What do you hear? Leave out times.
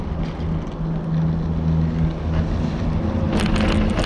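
Riding a 1986 Doppelmayr detachable quad chairlift: a steady low hum of the running haul rope and chair.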